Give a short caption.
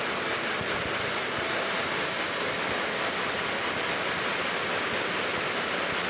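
Wanlong granite cutting machine's large diamond circular saw blade running through a granite block under a water-cooling spray: a steady, rushing hiss of blade and water with a constant high-pitched edge.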